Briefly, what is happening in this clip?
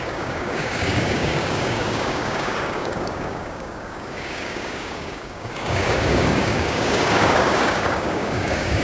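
Small Baltic Sea waves breaking and washing in over a pebble beach.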